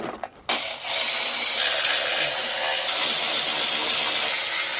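Power drill running steadily for about four and a half seconds, starting and stopping abruptly after a couple of short clicks, as it takes the recoil starter off the pressure washer's engine.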